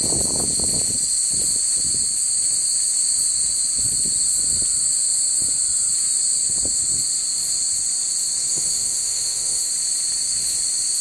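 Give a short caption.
A steady, shrill high-pitched insect chorus that does not change.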